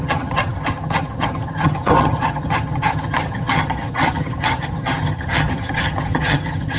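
Screwdriver driving a screw into a scooter's plastic headlight housing: a quick, even run of faint ticks and scratches as the screw turns, with one sharper click about two seconds in.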